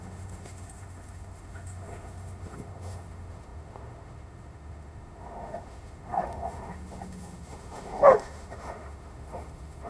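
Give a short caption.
A dog making faint, scattered sounds over a steady low hum.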